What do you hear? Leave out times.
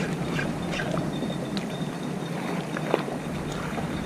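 Gusty wind and choppy water lapping and slapping at the canal bank, with scattered sharp slaps.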